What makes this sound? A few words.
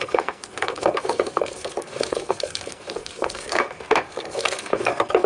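wires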